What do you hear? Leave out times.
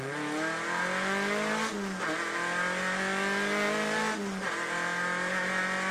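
Rally car engine heard from inside the cabin.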